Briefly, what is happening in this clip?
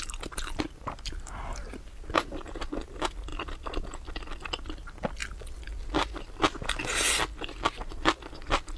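Close-miked chewing: a person eating with a full mouth, a continuous dense run of small wet mouth clicks and crunches.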